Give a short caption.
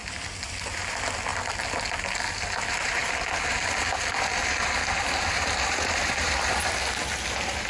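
Honda Pilot driving slowly, heard from inside: a low road and engine rumble.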